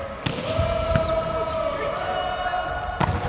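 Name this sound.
volleyball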